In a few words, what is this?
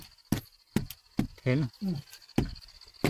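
wood chopping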